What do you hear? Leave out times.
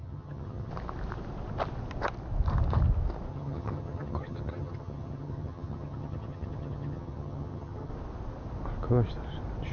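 Steady chirring of night insects.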